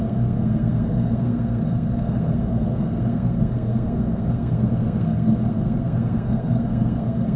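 A steady low background hum, with one faint tap shortly after the start.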